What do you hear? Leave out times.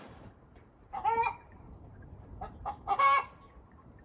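A bird calling.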